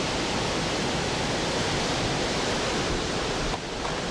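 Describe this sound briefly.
Hurricane wind and driving rain: a loud, steady rushing noise of gusts tearing through trees.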